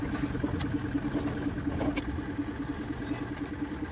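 An engine idling steadily, with a pulsing hum over a low rumble. A few sharp metal clicks come from a long wrench working on the truck's clutch cover bolts.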